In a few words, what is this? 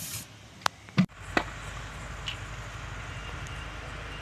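bottle gas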